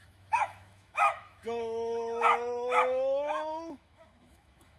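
A dog barking in short, sharp barks, five in all. Under the last three, a loud held tone with a slight upward slide sounds for about two seconds and cuts off suddenly.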